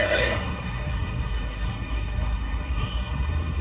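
A vehicle horn toots once briefly at the start, over a steady low rumble of background traffic.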